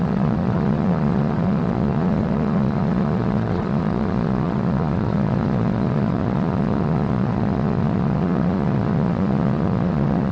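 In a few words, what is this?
aircraft engine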